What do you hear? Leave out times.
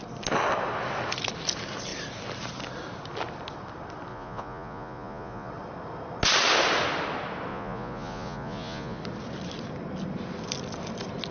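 A Keller Pyro Cracker firecracker.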